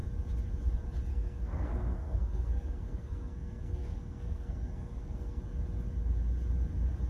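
Indoor room tone: a steady low rumble with a faint constant hum, and a brief soft rush of noise about one and a half seconds in.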